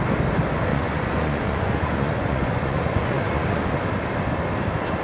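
Steady low rumble of a train running through a railroad tunnel, its sound closed in by the tunnel walls.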